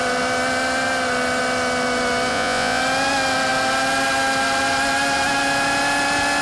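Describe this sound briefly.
FPV quadcopter's electric motors and propellers, heard through its onboard camera.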